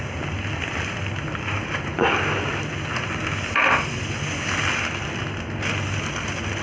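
Rangoli powder poured from a thin plastic bag into a plastic tub, with faint rustling of the bag. Two sharp taps of plastic come about two seconds in and a second and a half later, the second one louder.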